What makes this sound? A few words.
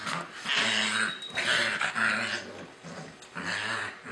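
puppy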